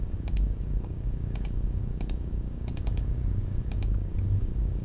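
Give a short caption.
Computer keyboard typing in short, irregular bursts of keystrokes, over a steady low hum.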